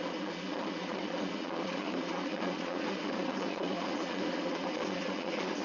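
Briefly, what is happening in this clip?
Samsung WF8804RPA front-loading washing machine turning its drum during the heating phase of a 95 °C wash: a steady motor hum with wet laundry knocking and tumbling inside.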